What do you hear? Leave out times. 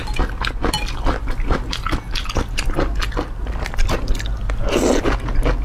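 Close-miked eating of wide flat noodles in soup with chopsticks: slurping strands and chewing.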